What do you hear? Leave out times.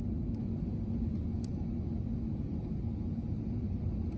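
Steady low rumble of engine and airflow noise inside an Airbus A380's cabin during descent, with a steady hum under it and a few faint whines sliding in pitch.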